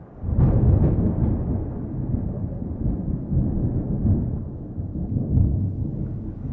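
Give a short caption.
Thunder.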